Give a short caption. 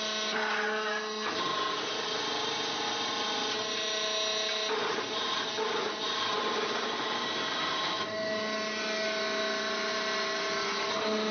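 Hydraulic interlocking brick press running.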